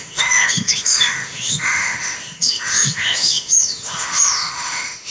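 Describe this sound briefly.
Crows cawing again and again.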